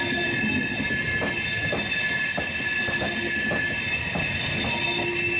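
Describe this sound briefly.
Passenger coaches rolling slowly past, their wheels clicking over rail joints, as the train brakes to arrive at the station.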